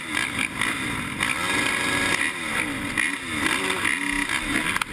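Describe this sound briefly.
A crowd of 450-class motocross bikes idling and revving together at the starting gate, many engines blipping their throttles at once.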